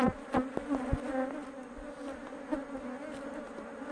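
Honeybee colony buzzing steadily around a brood frame being lifted out of the open hive. A sudden loud burst right at the start and a few light clicks in the first second.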